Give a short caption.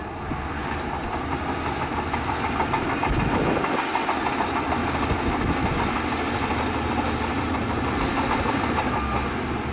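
Shantui crawler bulldozer working: its diesel engine runs steadily under load with the rattling clatter of its steel tracks. A faint regular beeping repeats through much of it.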